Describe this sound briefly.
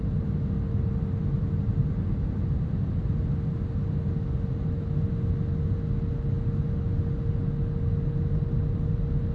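Jet airliner cabin noise in flight: the steady rush and drone of the engines and airflow, with a steady whine held at one pitch.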